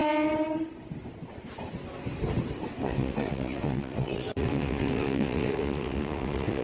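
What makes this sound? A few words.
train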